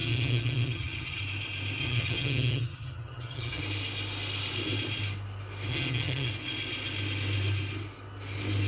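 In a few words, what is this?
wood lathe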